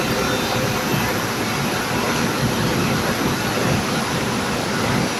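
Bus driving along a road, heard from inside: a steady rumble of engine and tyre noise.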